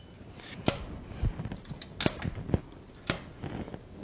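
About five sharp, separate clicks and light knocks, scattered over a few seconds against a faint steady background.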